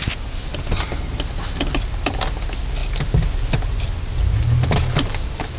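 Scattered raindrops tapping on the car's roof and windshield at an irregular pace, heard from inside the cabin over a steady low hum.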